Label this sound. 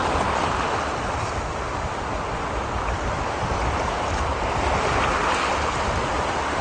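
sea waves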